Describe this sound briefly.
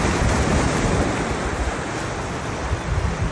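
Surf washing on the shore in a steady roar of noise that swells and eases.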